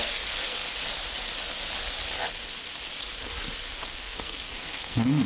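Thin-sliced pork belly and garlic cloves sizzling steadily on a hot griddle. Near the end there is a short hummed "mm".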